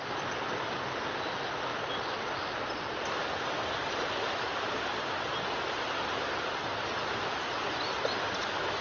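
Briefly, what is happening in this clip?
Fast-flowing river water rushing steadily over rocks and shallow rapids, with a few faint high chirps now and then over it.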